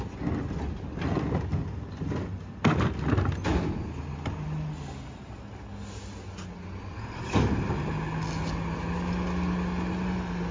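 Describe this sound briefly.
A split-body rear-loader garbage truck's diesel engine idles.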